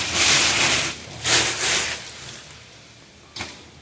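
Plastic sack rustling in a few short bursts as it is pulled out of a bucket of dry horse manure, with one faint click near the end.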